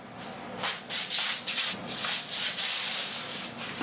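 Loud scraping and rubbing noise in a run of irregular, hissy strokes, starting about a second in and stopping just before the end.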